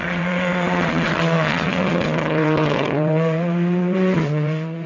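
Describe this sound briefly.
Rally cars at full throttle on a tarmac stage: the engine revs climb high and drop back in steps at each upshift.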